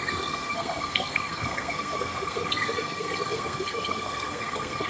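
Shallow river flowing over rocks, a steady low rushing of water, with a thin steady high-pitched tone running through it.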